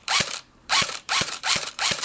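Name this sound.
airsoft gun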